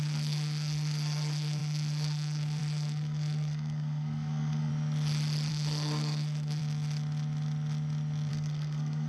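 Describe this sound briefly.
Engine of a powered hang glider running steadily in flight, a constant drone over a hiss of rushing air.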